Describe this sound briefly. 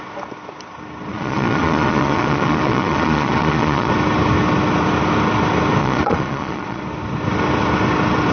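Splitting axe striking firewood rounds on a chopping block.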